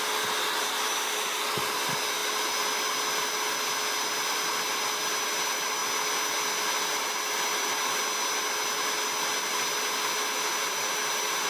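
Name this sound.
electric sander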